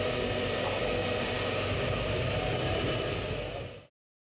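Steady hum and hiss of an indoor electric go-kart track, with karts on the circuit, fading out to silence about four seconds in.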